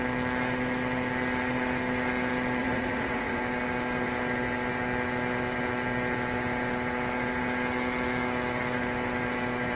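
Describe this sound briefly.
Electric motor and propeller of an EP Falcon 3 radio-controlled plane in flight, picked up by its onboard camera: a steady whine held at one pitch, over a hiss of rushing air.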